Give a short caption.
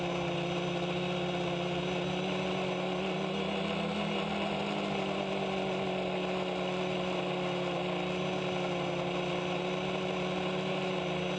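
Propellers and brushless motors of an F450 quadcopter spinning up for takeoff.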